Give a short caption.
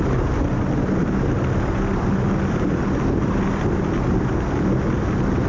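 Small motorboat's engine running steadily under way, a constant low drone mixed with wind buffeting the microphone and water rushing past the hull.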